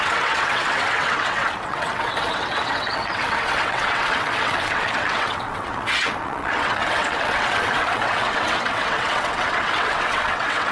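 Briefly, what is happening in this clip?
Small electric drive motors of a homemade radio-controlled amphibious toy boat with wheels, running as it moves through shallow water.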